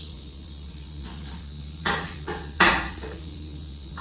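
A few light clicks and taps as round biscuits are set down one at a time in a glass baking dish, the loudest a little under three seconds in.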